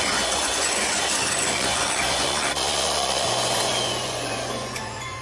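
Electric hand mixer running, its beaters whipping eggs, sugar and vanilla essence into a thick, pale batter in a glass bowl. The steady motor-and-beater noise fades over the last couple of seconds.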